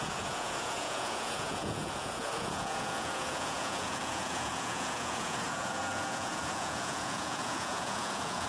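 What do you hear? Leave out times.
Steady rushing noise.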